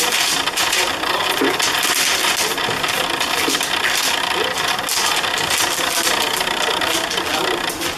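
Hands pressing and patting soft ground-chicken pizza dough flat on a sheet, with a steady crackling rustle and many small clicks.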